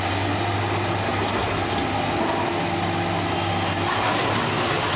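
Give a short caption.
Heavy diesel demolition excavators at work, the CAT 350 L's engine running steadily under load while its bucket digs into broken concrete rubble, with continuous clattering and crunching.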